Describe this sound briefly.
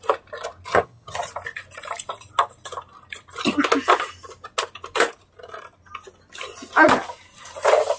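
Irregular small clicks, taps and rustles of things being handled and shifted about.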